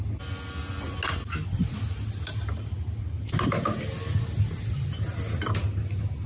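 A few sharp metallic clicks and clinks of a screwdriver and the loosened face plate against the cast-iron head of an old Mitsubishi industrial sewing machine, as the plate is unscrewed and lifted off. The loudest clatter comes about three and a half seconds in, over a low steady hum.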